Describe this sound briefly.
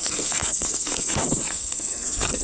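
Steady high-pitched insect drone.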